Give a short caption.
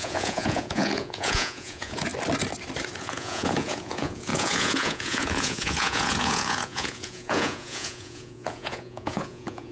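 Plastic shrink wrap being cut and torn off a sealed trading-card box and crumpled, and the cardboard box opened: irregular crinkling and tearing with scattered sharp clicks.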